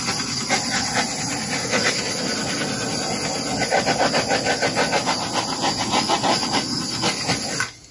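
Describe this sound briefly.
A small hand-held butane torch running, passed over wet acrylic pour paint.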